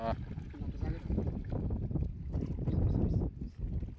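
River water sloshing and splashing as a trap net full of small fish is worked in the water, with wind rumbling on the microphone; a brief voice sounds right at the start.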